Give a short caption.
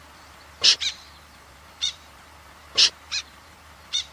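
Recorded snipe calls used to call a flock.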